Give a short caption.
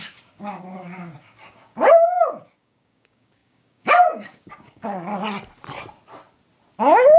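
Small dog growling in bouts while it rolls and rubs itself on the carpet, excited after a bath, broken by about five loud, short, high barks.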